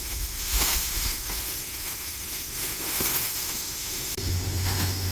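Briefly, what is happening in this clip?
Dry, ripe upland rice stalks and panicles rustling and crackling as they are harvested and bunched by hand, with frequent sharp crisp snaps over a steady hiss.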